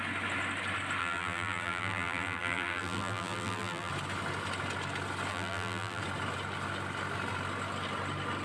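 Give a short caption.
Sonalika tractor's diesel engine running steadily.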